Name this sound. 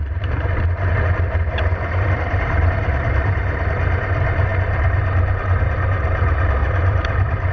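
motorcycle engine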